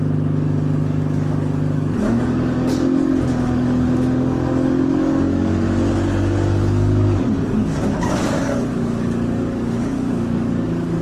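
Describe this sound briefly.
Bus engine heard from inside the cabin, idling.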